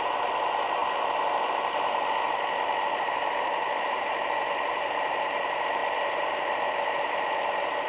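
Electric bench belt/disc sander with a 4-inch by 36-inch sanding belt running with no load: a steady motor hum and belt whir. The belt is spinning free while its tracking knob is turned to centre it on the rollers.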